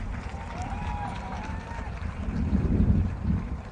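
Low wind rumble on an outdoor microphone during a pause in a speech, with faint distant voices in the background.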